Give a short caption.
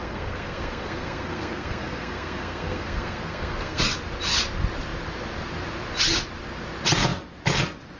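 Steady rushing background noise.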